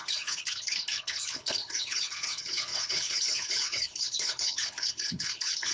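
A spoon beating an egg into milk in a bowl, its quick strokes clicking against the bowl several times a second.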